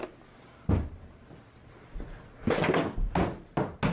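A plastic gallon milk jug flipped and thudding down on the floor, with one sharp thud about a second in and several more knocks near the end.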